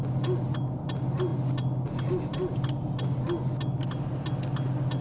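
Car cabin with the engine idling as a steady low hum, over a regular sharp ticking of about two to three ticks a second.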